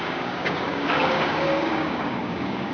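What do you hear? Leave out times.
City bus running at the curb, a steady engine and street noise.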